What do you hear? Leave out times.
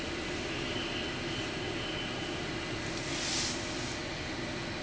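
Steady low rumble and hiss of outdoor background noise.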